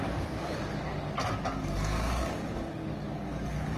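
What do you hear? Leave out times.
Engine of a vintage Bay City crawler power shovel running steadily under load as it digs gravel and loads it into a steam wagon's bed, with irregular rattles and clanks from the bucket and the gravel.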